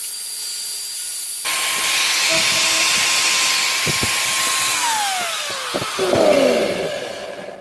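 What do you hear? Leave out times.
Angle grinder fitted with a sanding disc, running with a steady high whine and a hiss as it sands wood.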